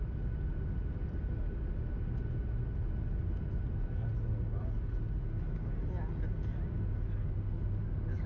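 Cabin noise inside a Boeing 737-800 taxiing after landing: a steady low rumble from the engines and airframe with a thin, steady whine above it. Faint voices come in near the end.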